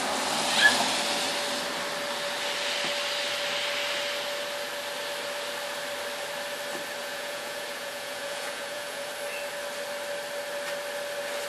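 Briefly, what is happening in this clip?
Small fan motor of a battery-powered toy bubble machine running with a steady whine over an even hiss.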